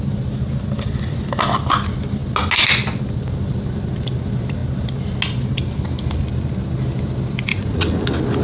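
Small plastic slime tub being opened and handled: a cluster of sharp plastic clicks and snaps about one and a half to two and a half seconds in, one more click a little later, then faint ticks as the tub is tipped over into the bowl.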